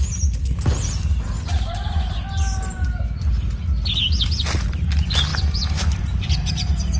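Small birds chirping in short, scattered calls, over the soft crunch and rustle of footsteps on a dirt path strewn with dry leaves. About two seconds in, a lower, drawn-out bird call sounds for a second or so.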